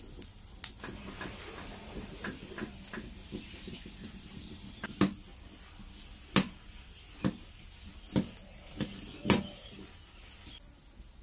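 A spatula stirring and mashing semolina as it thickens into a stiff dough in a steel kadai, scraping and then knocking sharply against the pot about six times in the second half.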